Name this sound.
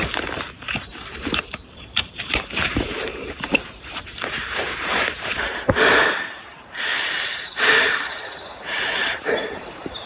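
breathing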